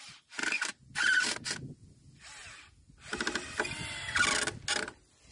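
Cordless drill run in several short bursts into a wooden frame, the longest and loudest run near the end.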